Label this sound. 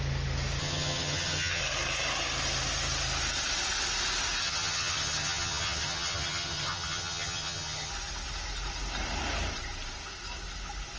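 dump truck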